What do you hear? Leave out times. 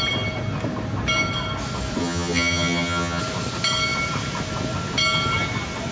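Shay geared steam locomotive working slowly, its exhaust chuffing in an even, regular rhythm of beats. A steady high-pitched tone runs under the chuffs.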